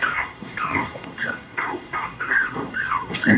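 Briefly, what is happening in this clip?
A litter of young Cavalier King Charles Spaniel puppies whimpering and squeaking: many short, high calls in quick runs, overlapping as several pups cry at once.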